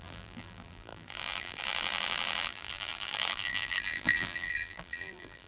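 Several DSLR camera shutters firing in rapid bursts, overlapping into a dense clatter for about a second and a half, then scattered separate clicks.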